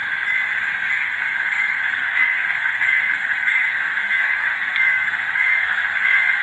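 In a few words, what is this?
model train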